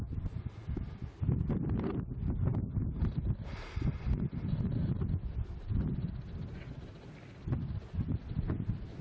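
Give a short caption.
Strong, gusty wind buffeting the microphone in a rough low rumble, the gust front of an approaching thunderstorm.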